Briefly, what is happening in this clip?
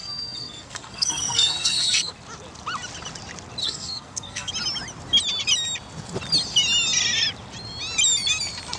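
A large flock of birds calling continuously, with many short, high-pitched cries overlapping one another, as they gather over the water to feed on dead fish.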